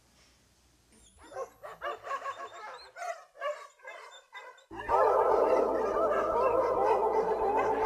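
Dogs barking and yelping irregularly, beginning about a second in. About four and a half seconds in, a loud, dense chorus of sustained, wavering howls comes in over a steady low hum.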